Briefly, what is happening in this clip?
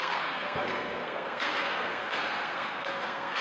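Basketball game in a gym: a ball bouncing on the court in several separate thuds, with voices in the background.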